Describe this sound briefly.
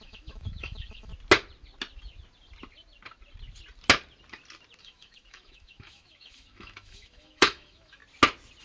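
Repeated sharp chopping blows of a blade striking down onto wood.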